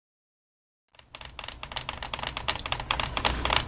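Long fingernails tapping rapidly on the cover of a hardcover book, starting about a second in and growing louder.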